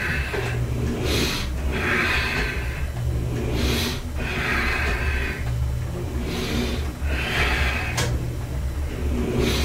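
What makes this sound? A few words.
breathing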